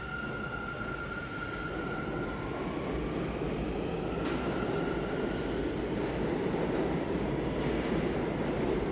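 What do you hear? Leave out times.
New York City subway train running through the station.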